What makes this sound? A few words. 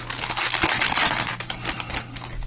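card pack wrapper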